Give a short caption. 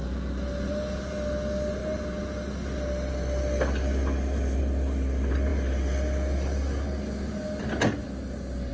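XCMG XE135B excavator working a soil pile: the diesel engine runs with a low rumble that swells under load as it digs, over a steady whine.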